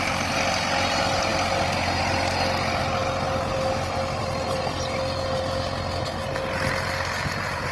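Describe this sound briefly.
Massey Ferguson 240 tractor's diesel engine running steadily as it pulls a disc harrow through dry ploughed soil: a constant drone with a steady whine. The sound's tone and level shift abruptly a few times.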